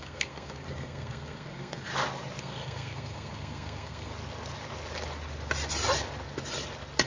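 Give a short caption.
Steel ladle scraping and knocking against an iron kadai while the thick chilli paneer in it sizzles.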